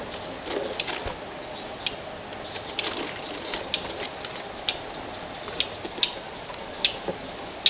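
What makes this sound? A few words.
clicks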